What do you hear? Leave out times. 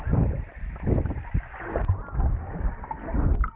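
Water sloshing and gurgling around a waterproof camera as it is carried through the water among swimmers, with splashes and frequent sharp knocks.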